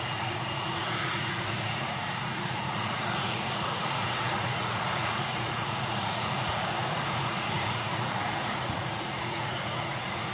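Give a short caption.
Boeing VC-25A's four General Electric CF6-80C2 turbofans running at taxi power: a steady jet whine with a high tone over a low rumble.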